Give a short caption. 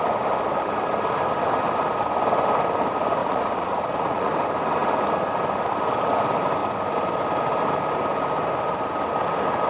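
Helicopter turbine engine and rotor running steadily, heard from inside the cabin.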